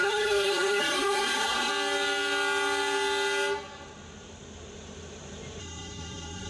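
Narrow-gauge diesel locomotive's horn sounding one long blast of about four seconds, several tones at once, cutting off sharply. A quieter low steady rumble follows.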